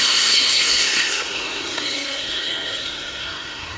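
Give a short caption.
Handheld circular saw cutting the excess fiberglass cloth off the edge of a foam-core panel.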